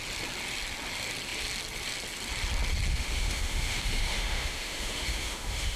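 River water flowing and lapping around an inflatable boat, with a low rumble joining in about two and a half seconds in.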